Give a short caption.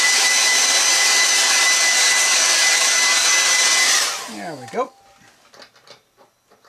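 Hair dryer running steadily over a wet watercolour painting to dry it: a steady rush of air with a high motor whine.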